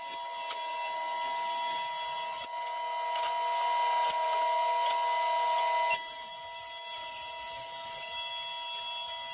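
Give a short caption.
Thickness planer running and planing hickory boards, a loud steady high-pitched whine. It grows louder and quieter by turns as the wood passes through.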